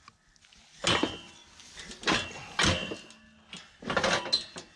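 Steel cattle chute clanging and rattling in a few sharp knocks, some with a brief metallic ring, as a calf held in it shifts against the bars.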